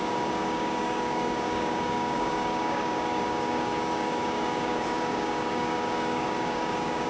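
Onitex L100 wrap-around labeling machine running: a steady hum of several held tones over a constant whirr.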